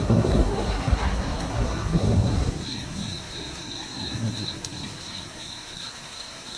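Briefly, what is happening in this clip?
Thunderstorm: thunder rumbling over steady rain, starting abruptly.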